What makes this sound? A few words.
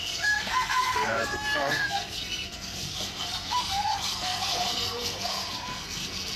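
rooster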